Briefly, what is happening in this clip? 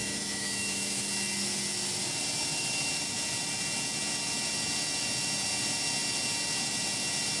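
Spindle of a Bridgeport VMC 800/30 XP2 CNC vertical machining center running at its 12,000 RPM top speed: a steady whine made of several even tones.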